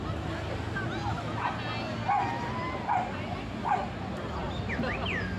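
A dog barking: three short barks about a second apart in the middle, with voices in the background.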